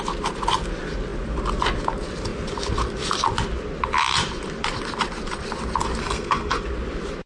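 Irregular light clicks and taps of small bolts and metal parts being handled, with a short rustle about three and a half seconds in, as gloved hands fit the two 8 mm bolts of the power valve cover.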